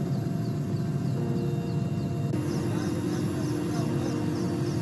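Steady drone of a helicopter's engines and rotor heard from inside the cabin, with a faint rhythmic pattern over it; the tone changes abruptly about two and a half seconds in.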